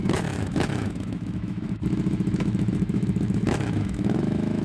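Ducati Panigale sportbike engine running through twin Akrapovič silencers, idling with a lumpy pulse, with three sharp cracks from the exhaust and the revs climbing near the end.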